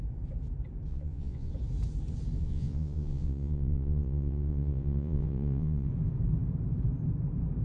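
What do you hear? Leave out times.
A car driving on town roads: a steady low rumble of engine and tyres on the road surface.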